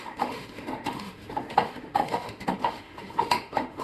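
Pieces of bitter gourd being rubbed and squeezed by hand with salt and turmeric in a bowl, the ridged pieces scraping and knocking against the bowl in quick, irregular strokes, about two or three a second.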